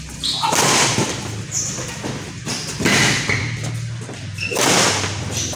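Badminton rackets hitting a shuttlecock in a rally: five sharp smacks a second or so apart, each echoing in a large sports hall.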